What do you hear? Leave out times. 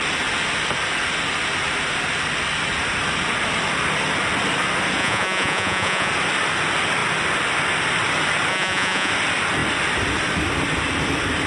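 Water spraying hard onto a vehicle, a loud steady hiss.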